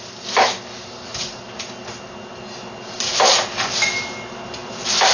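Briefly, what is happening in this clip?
Kitchen knife cutting an onion and knocking on a wooden cutting board.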